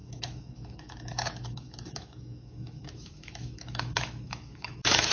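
Light, irregular clicks and taps as a soft cream mixture is poured and scraped from a ceramic plate into a plastic piping bag, then, about four and a half seconds in, the plastic bag crinkling loudly as it is gathered and twisted shut.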